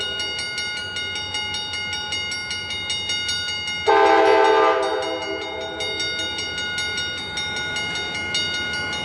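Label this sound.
train horn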